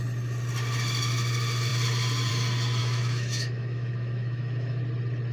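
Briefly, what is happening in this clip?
Bandsaw running with a steady motor hum.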